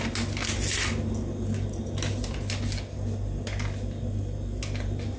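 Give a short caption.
Crinkling and rustling of a small baking-powder sachet as it is opened and emptied into a bowl of flour and cocoa.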